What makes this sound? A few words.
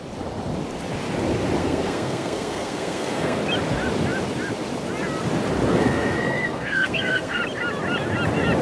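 ocean waves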